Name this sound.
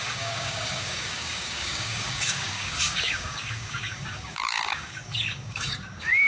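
parrot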